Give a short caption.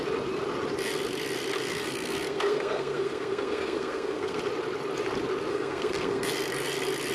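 Road bike rolling along pavement, heard through a bike-mounted camera: a steady tyre and wind rumble.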